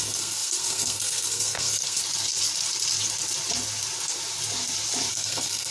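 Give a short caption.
Dhokla pieces shallow-frying in oil with mustard seeds in a nonstick pan: a steady sizzle with scattered small clicks and pops as the pieces are turned. A steady low hum runs underneath.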